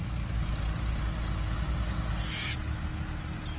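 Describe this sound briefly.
Wind rumbling unevenly on the microphone over a steady mechanical drone.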